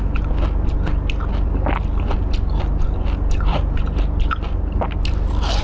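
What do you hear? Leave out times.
Close-miked biting and chewing of a frozen white jelly dome with fruit pieces: many small crisp crunches and crackles as bits snap off, over a steady low hum.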